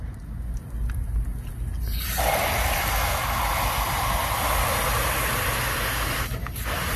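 Garden hose spray nozzle running water into a small container, a steady hiss starting about one and a half seconds in, with a brief break near the end.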